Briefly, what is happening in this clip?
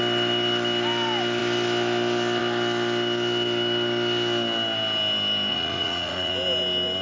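Fire pump engine running steadily at high revs.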